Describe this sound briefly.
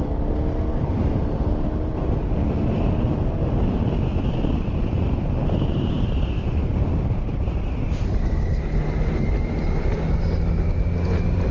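Motorcycle riding at speed: the engine runs with its pitch rising and falling, under a steady rush of wind on the helmet-camera microphone.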